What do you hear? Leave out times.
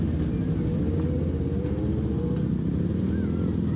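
Yamaha R15 v3's 155 cc single-cylinder engine running steadily at road speed, heard from on the bike.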